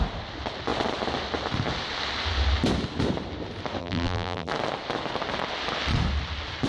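Fireworks going off: a dense, continuous crackle of gold stars and comets, broken by many sharp bangs and a few deeper thumps.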